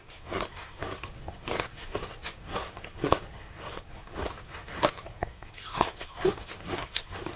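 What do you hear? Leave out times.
Packed shaved ice being bitten and chewed: a dense, steady run of sharp, crackling crunches as the ice breaks between the teeth.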